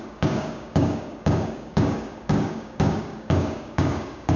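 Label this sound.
body hammer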